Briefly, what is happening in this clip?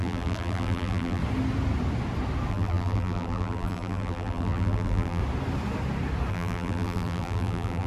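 Street traffic: a steady rumble of passing cars and road noise.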